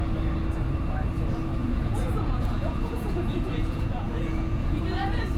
Tamsui Line, Taipei City - in the MRT station car
in the MRT station car, Originally very people chatting inside, But passengers quarrel disputes, Instantly became very quiet inside, And then reply noisy cars
Taipei City, Taiwan, June 2015